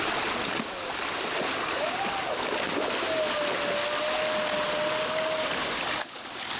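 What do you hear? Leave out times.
Heavy splashing and churning water as groupers thrash inside a seine net being drawn tight in a farm pond.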